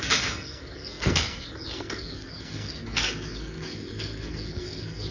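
Rice straw rustling as straw mushrooms are picked by hand from the straw bed, with a few sharper rustles about a third of a second and a second and a quarter in. Small birds chirp in quick series in the background over a low steady hum.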